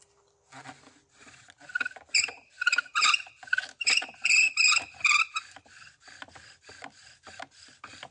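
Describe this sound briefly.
Wooden bow drill with a lever hold-down press, bowed back and forth to grind the spindle into the fireboard for a friction-fire ember: a rhythmic, squeaky rasping with each stroke.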